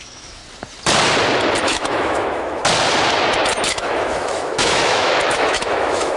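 Three hunting rifle shots about two seconds apart, each followed by a long rolling echo that fades over nearly two seconds.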